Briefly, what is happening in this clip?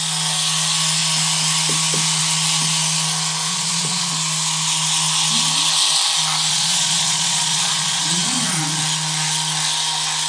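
Handheld percussion massage gun running against the shoulder and upper back, a steady low motor hum with a hiss above it.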